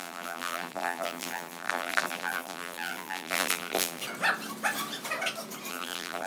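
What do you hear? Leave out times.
Many short, high-pitched animal calls, mixed with scattered light clicks and taps from hand tile work.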